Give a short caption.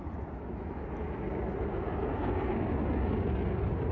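Fighter jet flying overhead in afterburner.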